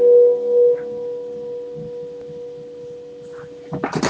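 Electric guitar, a Gibson SG, letting its last note ring out after the playing stops: one steady tone with a few faint overtones that fades away slowly.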